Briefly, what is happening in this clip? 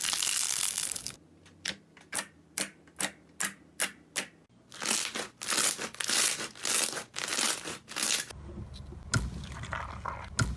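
Hands squeezing, bending and stretching slime and soft clay, making crackling, crinkling sounds.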